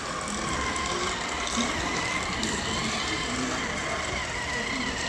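Battery-powered remote-control toy tractor driving across a concrete floor: the steady whine of its small electric motor and gears, wavering slightly in pitch.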